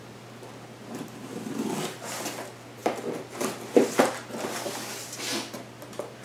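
A cardboard shipping box being cut open and unpacked by hand: a utility knife scraping through the packing tape, then the cardboard flaps rustling and a few sharp knocks as they are pulled open and the parts inside are handled.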